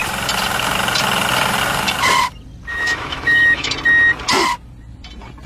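A truck's reversing alarm beeps three times, about half a second apart, after a steady engine-like noise that cuts off about two seconds in.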